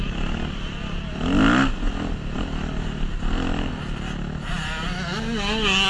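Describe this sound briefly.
Yamaha YZ250F motocross bike's four-stroke single-cylinder engine.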